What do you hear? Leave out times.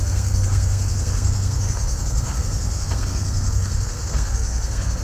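A steady, high, continuous chirring of insects, over a low steady rumble, with faint regular footsteps on a dirt path.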